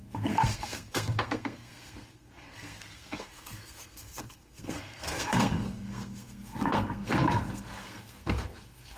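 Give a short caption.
Irregular knocks, clunks and scraping of metal as a Citroen C1 gearbox is manhandled up into place under the car during refitting after a clutch change, with a few sharp louder strikes.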